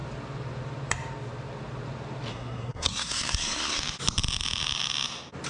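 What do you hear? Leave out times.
Wire-feed welder tack-welding a steel bracket.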